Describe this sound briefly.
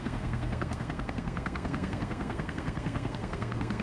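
Helicopter rotor chop: a steady, rapid beating of the blades.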